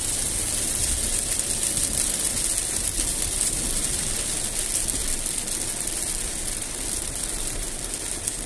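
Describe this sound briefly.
Heavy rain beating on a moving car and its tyres hissing through water on the road, heard from inside the car with a low, steady rumble from the road and engine.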